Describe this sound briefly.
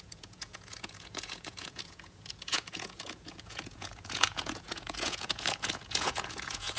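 Trading card pack wrappers being torn open and crinkled, with cards handled, in a run of irregular crackles and rustles.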